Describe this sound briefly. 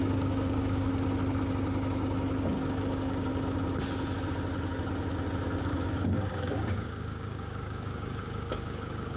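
BAW light truck's engine running steadily while its power take-off drives the hydraulic pump that raises the dump body.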